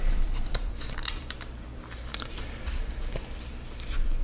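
Stacks of trading cards being handled and picked up from a mat: light, irregular clicks and rustles of card edges.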